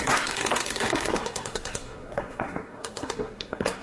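Paintball markers firing during a speedball game: rapid strings of shots, dense for about the first two seconds, then thinning to scattered shots.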